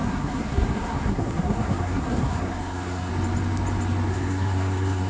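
Small boat's engine running at a steady pitch.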